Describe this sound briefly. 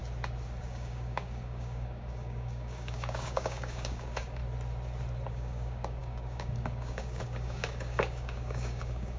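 Planner supplies being rummaged through and handled by hand.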